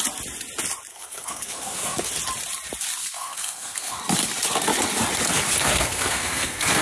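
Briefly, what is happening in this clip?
Footsteps running through brush and dry leaves, with branches and undergrowth brushing and snapping past.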